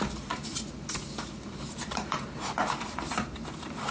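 Cardboard box and paper leaflets being handled: irregular light taps, clicks and rustles as the box's inner tray and folded paper manual are pulled out.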